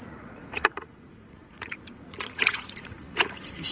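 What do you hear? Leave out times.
Water splashing in a plastic bucket as a small caught fish goes in among the others.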